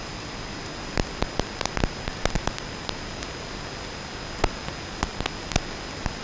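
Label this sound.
radio static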